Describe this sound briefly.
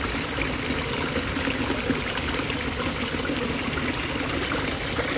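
Running water from a stream, trickling steadily and evenly throughout.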